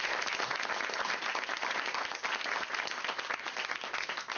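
Audience applauding, a dense patter of clapping that thins into scattered separate claps near the end.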